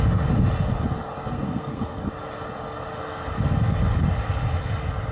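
John Deere round-module cotton picker running in the field: a steady machine drone with a constant hum. Wind buffets the microphone in gusts, strongest at the start and again about three and a half seconds in.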